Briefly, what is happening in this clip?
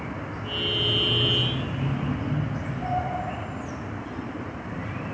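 Steady low rumble of a distant Metro-North commuter train.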